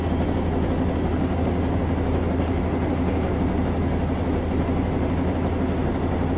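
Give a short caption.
1 HP belt-driven single-cylinder air compressor pump running steadily with its cylinder head off, driven by its electric motor to bed in newly fitted piston rings.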